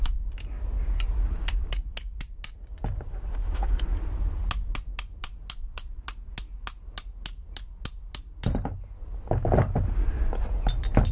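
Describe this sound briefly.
Steel claw hammer tapping a soft copper drift to knock the jet block out of an Amal pre-Monobloc carburettor body, a tight fit.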